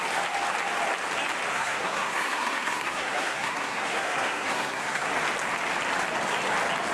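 Audience applauding, breaking out suddenly and keeping up steadily.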